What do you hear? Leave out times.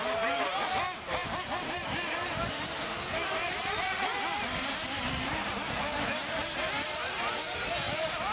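Several radio-controlled off-road buggies racing together, their motors whining and rising and falling in pitch as the throttle comes on and off.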